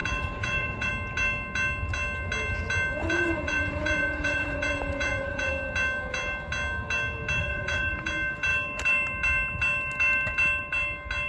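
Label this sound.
crossing bell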